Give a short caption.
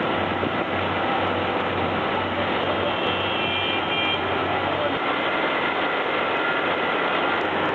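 Fire engine running during firefighting, under a steady loud rush of noise.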